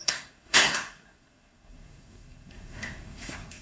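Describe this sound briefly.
Plastic parts of a Dyson cordless stick vacuum being handled and latched: a short rustle, a sharp click, a quick double click.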